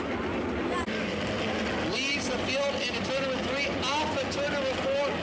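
Engines of a pack of USAC midget race cars running at a slow pace around the dirt oval, mixed with spectators talking close by.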